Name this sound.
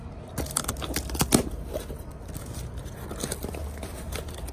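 cardboard box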